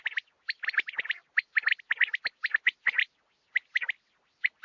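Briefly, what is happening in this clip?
Common quail calling.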